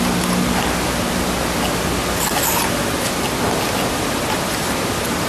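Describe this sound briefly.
Small flat-blade screwdriver prying an aluminium-core LED board out of a plastic LED bulb housing: scattered light clicks and scrapes of metal on metal and plastic.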